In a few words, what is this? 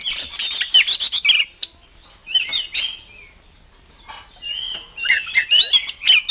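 magpie-robin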